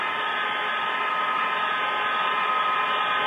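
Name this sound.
model train horn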